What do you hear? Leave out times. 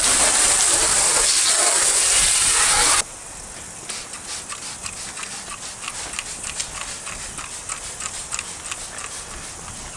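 Water from a garden hose spray nozzle hissing against an aluminum boat hull.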